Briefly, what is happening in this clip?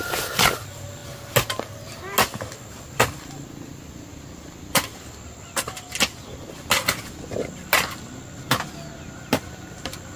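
Sharp knocks of hand-tool strikes on wood, as in chopping or hammering while building a frame.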